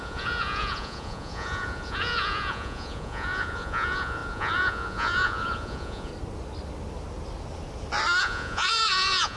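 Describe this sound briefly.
Birds calling outdoors: a string of short calls, mostly in pairs.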